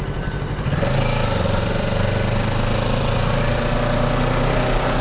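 2023 Kawasaki Ninja 650's parallel-twin engine running under way, picking up in pitch about half a second in and then holding steady.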